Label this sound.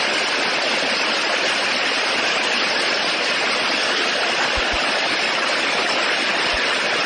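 hailstorm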